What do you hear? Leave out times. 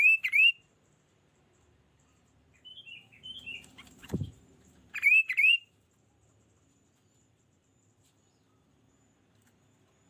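A chestnut-capped babbler (kaso-kaso) calling.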